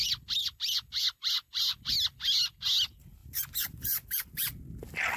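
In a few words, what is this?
predator call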